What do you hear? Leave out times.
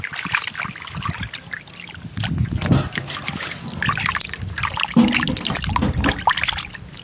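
Raw chicken liver and gizzard pieces being washed by hand in metal basins of water. Irregular sloshing, splashing and trickling as the meat is stirred and squeezed and pieces are dropped into clean water.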